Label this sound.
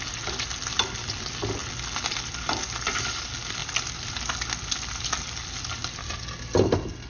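frying bacon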